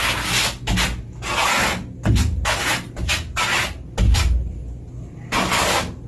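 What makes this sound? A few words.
wall scraping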